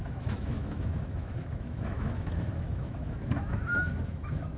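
Kiddie race-car ride running, a steady low rumble and rattle as the small cars circle on the track.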